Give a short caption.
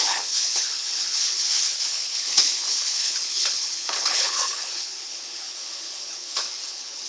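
Coconut, coriander and ginger-garlic masala paste sizzling in hot oil in a pan, with a spoon scraping and clicking against the pan as it is stirred.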